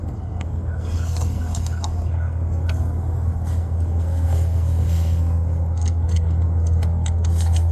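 Cats crunching dry kibble from a bowl, heard as scattered small crisp clicks that come thicker in the second half, over a steady low hum that grows slowly louder.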